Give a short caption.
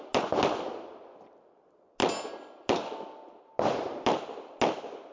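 A pistol fired in quick strings of shots during a timed multigun stage, with short pauses between strings. Some hits leave a brief metallic ring from steel targets. Footsteps crunch on gravel as the shooter moves between shooting positions.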